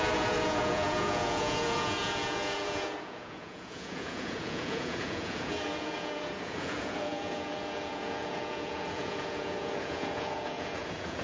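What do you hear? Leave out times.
BNSF coal train passing at speed.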